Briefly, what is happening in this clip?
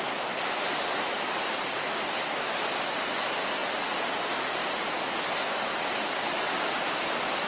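The flood-swollen Nysa Kłodzka river pouring over a weir after heavy rain: a loud, steady rush of churning white water.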